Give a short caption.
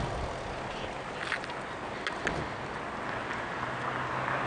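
Bicycle ride noise: wind rumbling on the microphone over the rolling of the bike.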